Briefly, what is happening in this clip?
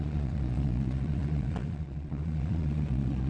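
Motorcycle engines idling and running close by, a steady low engine sound.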